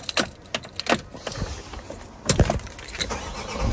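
A key ring jangling and clicking as the key goes into the ignition of a Nissan Interstar van, with a single thump about two and a half seconds in. Near the end the van's diesel engine starts and settles into a low idle.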